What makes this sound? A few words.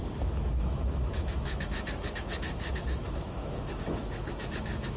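marker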